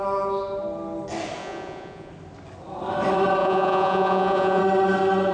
Inside the church - a priest prayer at the Mother Gods Procession day.
Project - Klangraum Our - topographic field recordings, sound objects and social ambiences